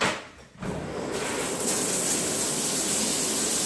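A brief knock near the start, then a shower starts running about a second in, its water spraying with a steady hiss.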